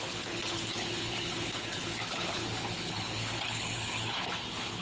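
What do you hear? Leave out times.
JCB 3DX backhoe loader's diesel engine running steadily under load as the backhoe digs and dumps soil, with repeated short knocks and clatter from the bucket and falling earth.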